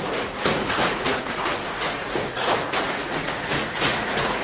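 Burning steel wool being spun for light painting: a fast, irregular run of crackles and whooshes as the sparks fly and shower down.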